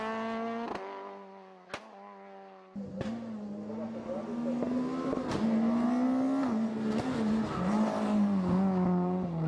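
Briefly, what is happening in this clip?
Turbocharged Renault Clio Kit Car racing flat out up a hillclimb, its engine note climbing through each gear and dropping back at the shifts.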